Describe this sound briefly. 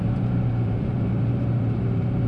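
New Holland 7740 tractor's diesel engine running steadily under load, driving a rotary brush cutter through tall grass, with an even, unchanging drone.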